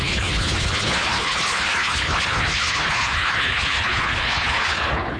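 JetCat P100 model jet turbine on a Paritech Puls scale glider flying past: a loud hiss swells up and drops away sharply near the end, over a low wind rumble on the microphone.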